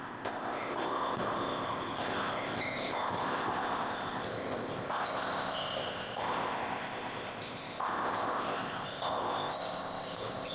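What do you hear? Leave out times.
Badminton rackets striking a shuttlecock in a doubles rally.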